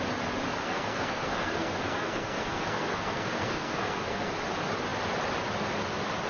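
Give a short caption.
Heavy rain falling in a steady, dense rushing wash of noise, like pouring water.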